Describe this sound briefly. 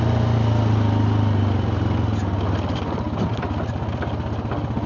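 ATV engine ticking over with an even putter.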